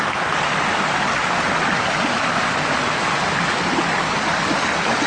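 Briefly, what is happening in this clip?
Shallow stream rushing and splashing over and between boulders, a steady hiss of running water.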